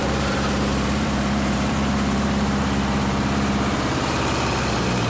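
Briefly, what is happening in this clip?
Tractor diesel engine running loudly and steadily.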